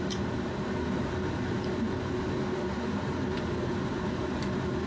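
Steady droning background hum, with a few faint soft clicks from chewing and peeling a small orange.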